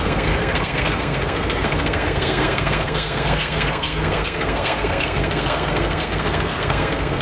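Motor-driven roller forming machine running steadily as sheet-steel mudguard blanks are fed between its rollers: a low hum with scattered metallic clicks and rattles.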